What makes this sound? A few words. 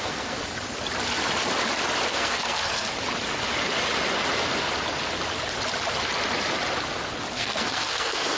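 waves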